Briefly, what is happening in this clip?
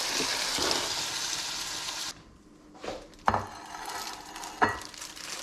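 Chicken hearts sizzling in oil in an uncovered frying pan.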